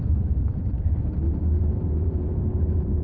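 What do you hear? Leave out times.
Steady low rumble of a coach bus on the road, heard from inside the passenger cabin.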